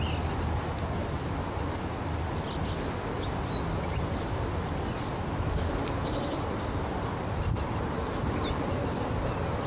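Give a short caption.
Small birds chirping faintly now and then, short high chirps and ticks with one brief sweeping note, over a steady outdoor background hiss.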